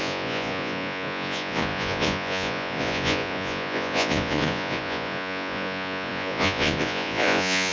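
VHS tapes and their plastic cases being handled: scattered sharp clicks and knocks, with a short sliding rustle near the end.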